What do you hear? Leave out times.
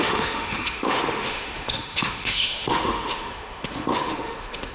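Tennis serve and rally on an indoor hard court.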